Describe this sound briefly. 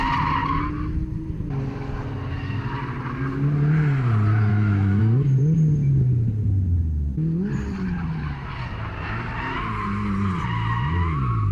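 Drift car engine revving up and down in long swoops as the car slides through a corner, with tyre squeal from the spinning, skidding rear tyres. The sound changes abruptly several times.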